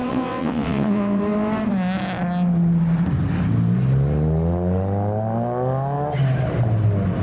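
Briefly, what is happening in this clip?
Modified Japanese tuner cars pulling away one after another, engines revving up in repeated rising pulls as each car accelerates past.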